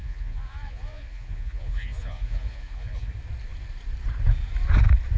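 Swift mountain river water rumbling and sloshing around a camera held at the water's surface, with two loud splashes near the end.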